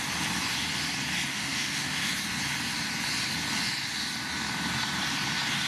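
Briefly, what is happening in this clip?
Eurocopter EC135 P2 helicopter running on the ground with its main rotor turning: a steady, loud din of its twin turboshaft engines, rotor and Fenestron tail fan, with a thin turbine whine sliding slowly lower.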